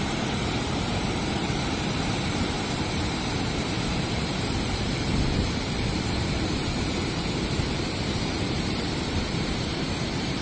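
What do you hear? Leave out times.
Water rushing and churning through the open gates of a river barrage.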